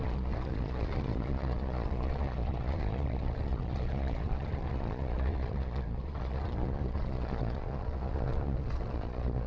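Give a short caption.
Wind buffeting an action camera's microphone, with the rumble and rattle of an electric mountain bike rolling over a dry dirt singletrack; a steady, loud noise with a few short clicks and knocks.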